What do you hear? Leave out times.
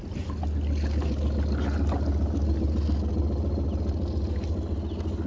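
Suzuki outboard motor idling steadily as the boat creeps along a trotline.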